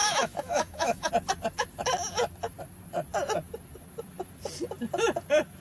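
Laughter in quick repeated bursts of giggling, dying down around the middle and flaring up again briefly near the end.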